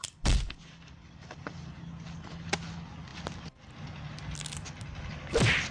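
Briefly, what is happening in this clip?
Short yelps and cries from a boy's voice.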